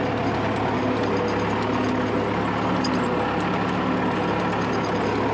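Deutz 7206 tractor's air-cooled four-cylinder diesel running steadily as the tractor drives through snow on chained tyres.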